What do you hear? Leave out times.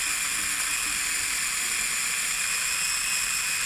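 Cuisinart mini food chopper's electric motor running steadily with a high whine, its blade blending mayonnaise into a chopped herb and spice mixture.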